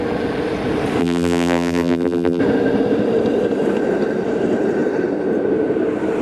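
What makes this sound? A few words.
streetcar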